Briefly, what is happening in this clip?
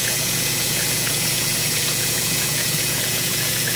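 Samsung dishwasher filling with water during a test run: a faint, steady rush of water running through the inlet.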